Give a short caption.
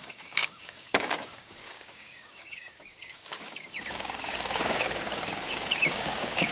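Steady high-pitched insect chorus.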